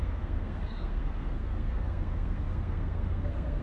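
Outdoor city ambience: a steady low rumble with an even background hiss and faint voices.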